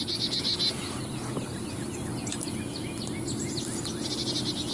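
Outdoor brush ambience: a high, rapid pulsing insect trill at the start and again about four seconds in, with short scattered bird chirps in between, over a steady low hum.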